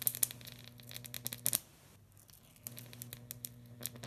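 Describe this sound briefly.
Electric arc of a Jacob's ladder between two copper wires, fed by a homemade high-voltage supply with a MOSFET driver.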